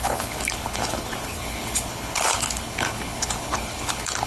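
Clear plastic fish-shipping bag crinkling and crackling in the hands, in scattered sharp bursts, the loudest about two and a half seconds in.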